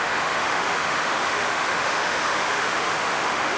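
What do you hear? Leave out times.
Steady rush of wind on the microphone of a moving motorbike, over the hum of surrounding motorbike and car traffic.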